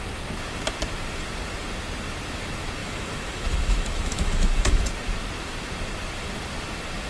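A few scattered clicks from a computer keyboard and mouse: a pair about half a second in, then a small cluster with one sharper click about four and a half seconds in, over a faint steady hiss.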